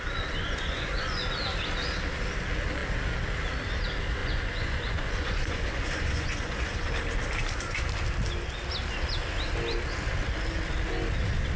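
Steady low rumble of wind and rolling motion on the microphone as an electric unicycle rides along a paved path, with birds chirping in short calls over it and a few light clicks past the middle.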